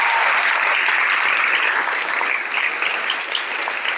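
Crowd of about 350 people applauding, loudest at the start and thinning out toward the end.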